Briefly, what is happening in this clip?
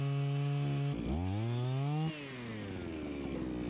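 Gas-powered ice auger running hard as it bores through the ice, its engine holding a steady note.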